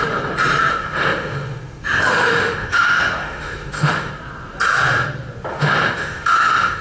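Sabre fencing drill: about nine short, sharp sounds at irregular intervals, each dying away within half a second.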